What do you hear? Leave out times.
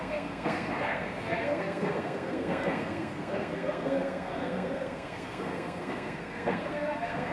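Steam-hauled railway coach running along the track, with a steady rumble and irregular clicking of the wheels over the rail joints, heard from inside the coach.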